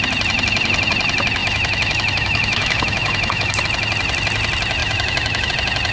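Cicadas buzzing in a steady, rapidly pulsing high drone, with two short sharp clicks about two and a half seconds in.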